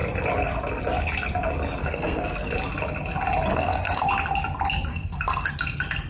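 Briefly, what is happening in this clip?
Water pouring in a steady stream from one glass pitcher into another, its gurgling tone creeping slightly higher as the receiving pitcher fills.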